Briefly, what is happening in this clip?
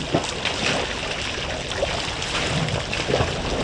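African elephants splashing and sloshing water in a waterhole as the herd drinks.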